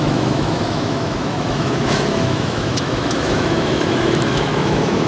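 Steady street traffic with engines running past, and a few light clicks over it.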